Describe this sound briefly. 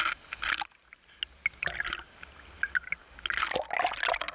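Sea water splashing and gurgling against a waterproof camera bobbing in the waves, with many sharp, irregular splashes as the water washes over the lens.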